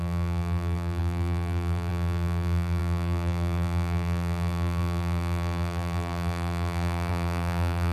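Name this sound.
diesel engine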